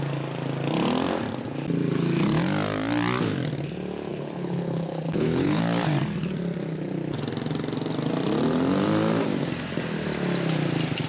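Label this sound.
dirt bike engine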